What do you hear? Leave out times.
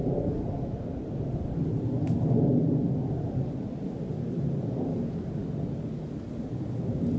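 Wind buffeting the microphone.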